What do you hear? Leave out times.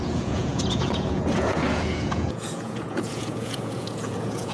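Hard plastic door and body of a children's ride-on toy car being handled, giving a few sharp clicks and knocks.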